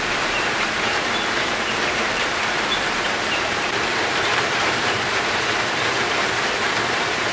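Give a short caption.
Steady rain falling, an even hiss.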